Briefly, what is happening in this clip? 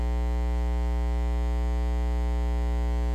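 Steady low electrical hum with a buzz of many overtones above it, and no other sound.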